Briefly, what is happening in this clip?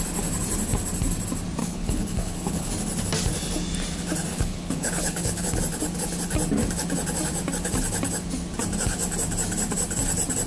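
Graphite pencil scratching across drawing paper in quick, irregular shading strokes, over a faint steady low hum.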